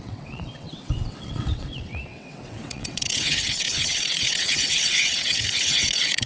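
Spinning reel being cranked to retrieve the lure: a few clicks, then steady gear noise from about three seconds in. Before it, faint bird chirps and a couple of soft knocks from handling the rod.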